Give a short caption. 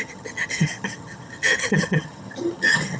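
A man laughing hard in a string of short, breathy gasps with little voice in them.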